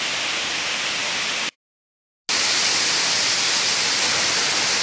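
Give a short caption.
Swollen river in flood after constant rains, its muddy water rushing steadily.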